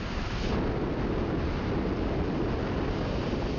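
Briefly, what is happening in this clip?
Freefall airstream rushing over the microphone: a loud, steady wind noise.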